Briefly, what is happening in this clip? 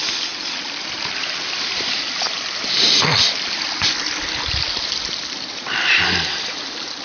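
A small stream of water trickling and running along a muddy track, with footsteps on wet ground and a few bumps.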